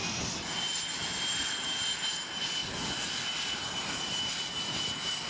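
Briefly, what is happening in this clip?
F/A-18 Hornet twin jet engines running on a carrier flight deck at low power, a loud steady high-pitched whine.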